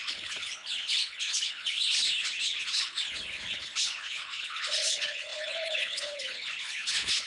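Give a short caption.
Canaries chirping and twittering continuously in high, rapid notes.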